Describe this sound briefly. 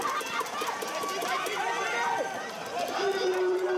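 Many voices shouting and cheering over one another, with held, chant-like calls.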